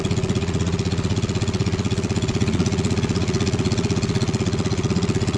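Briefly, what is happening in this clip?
Fishing boat's engine running steadily under way.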